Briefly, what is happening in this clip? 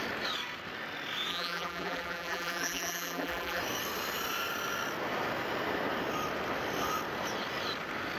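Motor of a 1/5-scale radio-controlled motorcycle, heard from its onboard camera, revving up and down over and over as the bike runs around a circuit.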